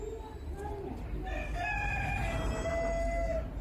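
A rooster crowing: one long call of about two seconds, starting about one and a half seconds in, after a few shorter, lower calls.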